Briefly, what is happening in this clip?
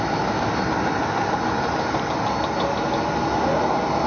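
Boeing 767 jet engines at taxi thrust: a steady, loud noise with a whine held on a few fixed pitches.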